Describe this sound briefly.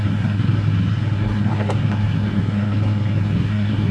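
Yamaha Mio scooter's single-cylinder four-stroke engine idling steadily, running fairly smooth after work on its CVT to cure a growl.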